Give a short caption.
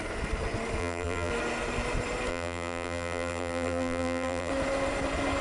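Twin 48-volt, 1000-watt electric motors of a go-kart whining at top speed over the rush of the ride.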